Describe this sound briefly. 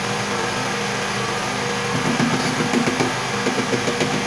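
Rubber mallet tapping a dark stone strip into place in a tiled wall niche, in short bursts of rapid taps.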